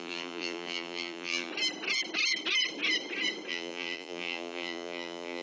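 Peregrine falcon giving its harsh 'kak-kak-kak' alarm cacking, a rapid run of about five calls a second. The calls swell to their loudest in the middle, then fade away; this is the falcon's alarm at an intruding owl. A faint steady hum lies underneath.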